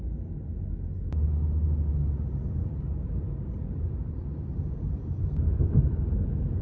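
Steady low rumble of a car driving, with road and engine noise heard from inside the cabin.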